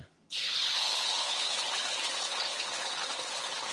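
Beaten eggs poured into a hot oiled wok, hitting the oil with a sudden loud sizzle about half a second in that then carries on steadily as the eggs fry.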